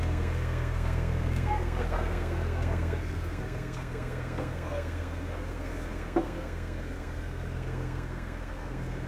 Tours, France - Touristic atmosphere in the Colbert street
Touristic atmosphere in the Colbert street, an alive and noisy street where visitors are walking along the bars and the restaurants. Sound of the small touristic train and drunk bums.